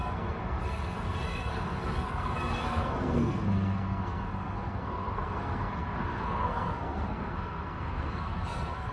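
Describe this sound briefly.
Union Pacific mixed freight train's cars rolling past: a steady rumble of steel wheels on rail.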